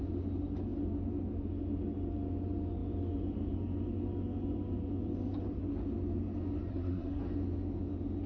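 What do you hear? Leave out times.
John Deere 350G excavator's diesel engine running steadily under working load, heard from inside the cab. A faint hydraulic whine rises and falls in pitch now and then as the boom and bucket move.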